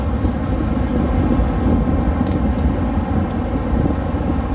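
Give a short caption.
Wind rumbling on a phone's microphone while cycling, a steady low noise.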